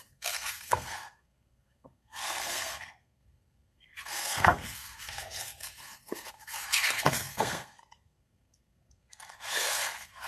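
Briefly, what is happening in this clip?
Photobook pages being handled and turned by hand: a series of short paper rustles with a few sharp clicks, separated by brief pauses.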